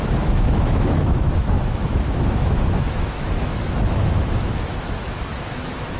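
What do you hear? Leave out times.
Diesel-electric VL-class locomotive hauling a freight train, approaching at a distance.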